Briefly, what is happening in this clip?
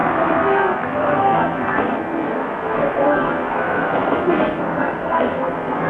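Large arena crowd yelling and screaming steadily, many voices overlapping, during a wrestling brawl in the ring.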